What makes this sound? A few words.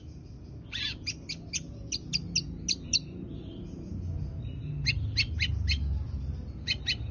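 shrike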